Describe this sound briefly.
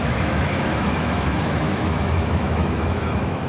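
Road traffic on a wet street: cars and a pickup truck driving by, with tyre noise.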